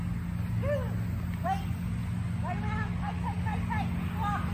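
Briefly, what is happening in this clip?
A woman's voice giving short, high-pitched calls again and again, like cues to a dog running a course, over a steady low hum.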